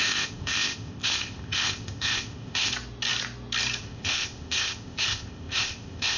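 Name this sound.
tap wrench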